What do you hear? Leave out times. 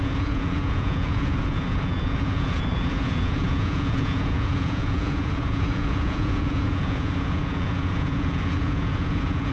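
Multirotor drone's electric motors and propellers humming steadily in flight, heard from the camera on board, with a higher whine over the hum and a dense low rumble beneath.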